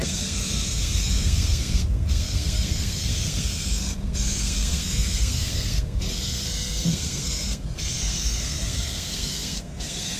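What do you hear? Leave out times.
Aerosol spray can.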